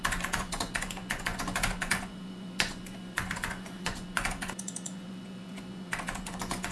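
Typing on a NeXT computer keyboard: quick runs of key clicks in bursts, with a pause of about a second and a half a little past the middle.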